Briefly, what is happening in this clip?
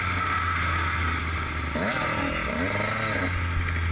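Enduro dirt bike engine heard close up from the rider's helmet, revving up and down over and over as it is ridden over rough ground.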